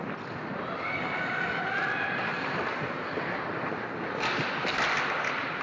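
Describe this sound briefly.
Ice hockey play at close range: skate blades scraping the ice under a steady rink din, broken by repeated sharp cracks of sticks and puck striking.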